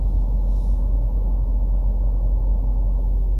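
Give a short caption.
Nissan Ariya's climate-control blower running loud in the cabin.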